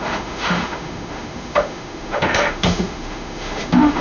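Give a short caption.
Blender jar being lifted off its base and handled at a stainless steel sink.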